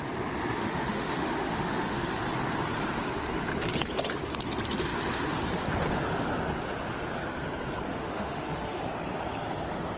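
Creek water rushing steadily over rocks at a riffle and small fall, with a short cluster of sharp clicks and splashes about three and a half seconds in.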